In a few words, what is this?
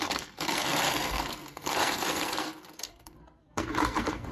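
aquarium gravel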